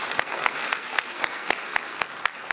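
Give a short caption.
Congregation applauding.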